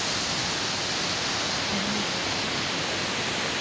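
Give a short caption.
Nuranang Falls, a 100 m waterfall, heard as a steady, even rushing roar of falling water.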